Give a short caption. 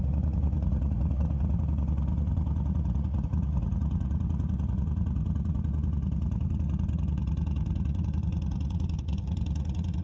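2016 Harley-Davidson Dyna Wide Glide's High Output 103 V-twin idling steadily and loud through mufflers with the baffles taken out.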